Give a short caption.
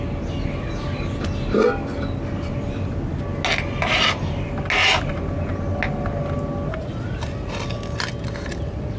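Metal cookware scraping and clinking: a ladle and spatula scraping against an aluminium pot and its cover, in several short rasping scrapes and a few sharp clinks as the curry is uncovered and served into steel bowls.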